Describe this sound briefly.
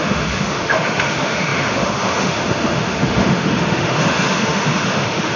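Light dump truck's diesel engine droning steadily from inside the cab while driving.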